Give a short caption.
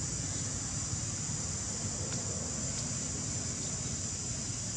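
Steady high-pitched drone of an insect chorus, with low wind rumble on the microphone underneath.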